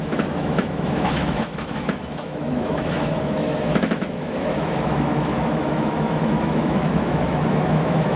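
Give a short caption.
A Scania L94UB bus's five-cylinder diesel engine and ZF automatic gearbox, heard from inside the saloon while under way, the engine note rising and falling through the gears. Frequent rattles and knocks come from the bodywork and fittings. The engine is one the uploader calls a bit rough.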